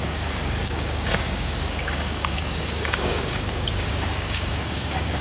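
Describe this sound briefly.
Steady high-pitched insect chorus droning without a break, with a few faint scattered ticks over it.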